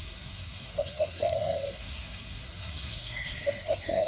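Spotted dove cooing twice, each phrase two short coos followed by a longer falling coo. A faint high falling whistle from another bird comes between the phrases, over a steady low rumble.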